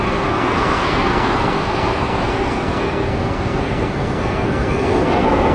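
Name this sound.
jet airliner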